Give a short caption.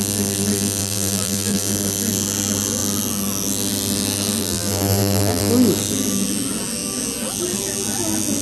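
Electric tattoo machine buzzing steadily while it works ink into the skin of a neck, with faint voices in the room.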